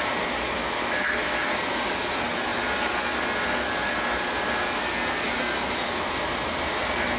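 Corded electric hair clippers buzzing steadily while trimming short hair around the ear, with brief louder rasps about a second in and again around three seconds in.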